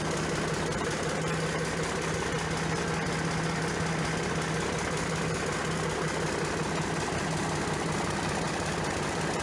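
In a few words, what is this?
diesel engine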